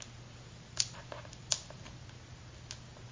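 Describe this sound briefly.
Small paper and tape handling sounds.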